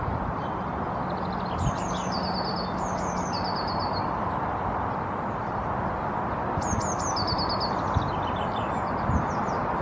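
A songbird sings two short phrases, about one and a half seconds in and again about six and a half seconds in, each a few quick falling notes followed by a short run of repeated notes. A steady outdoor background noise runs underneath.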